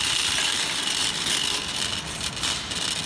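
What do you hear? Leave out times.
Wire shopping cart rolling over rough asphalt.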